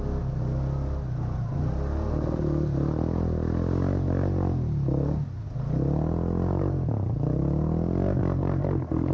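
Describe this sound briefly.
Honda ATV engine running under load, its revs rising and falling again and again as the throttle is worked, with a low rumble underneath.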